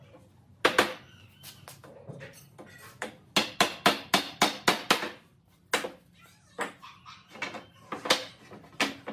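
Hammer blows on wood as jointed frame pieces are knocked together: a pair of blows about half a second in, a quick run of about six blows in the middle, then spaced single blows.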